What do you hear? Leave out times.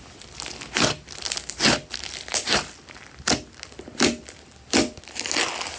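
Hands squeezing and pressing into thick slime, making a string of sharp sticky pops and crackles.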